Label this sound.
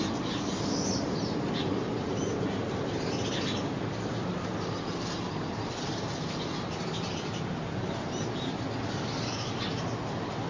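bird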